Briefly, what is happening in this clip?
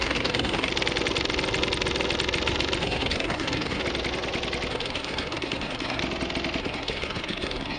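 Kawasaki KMX 125's single-cylinder two-stroke engine idling steadily, with an even, rapid firing pulse.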